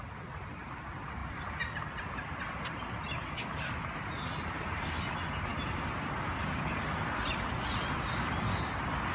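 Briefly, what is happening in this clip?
Birds calling over a steady low rumble.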